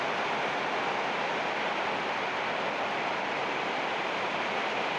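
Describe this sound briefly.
Heavy rain falling steadily on palm and banana leaves: an even, unbroken hiss.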